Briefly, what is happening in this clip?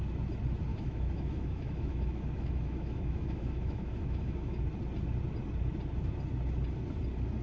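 Semi-truck engine running at low speed as the rig slowly manoeuvres, heard from inside the cab as a steady, loud low drone.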